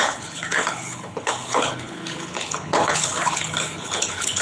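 Steel spoon stirring gram-flour batter in a stainless steel bowl: wet sloshing with several sharp clinks of the spoon against the side of the bowl, mixing the batter smooth and free of lumps.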